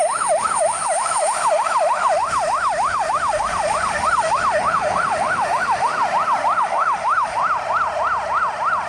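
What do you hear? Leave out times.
Fire engine's siren sounding in a rapid up-and-down warble as the STAR fire truck approaches, passes and drives away.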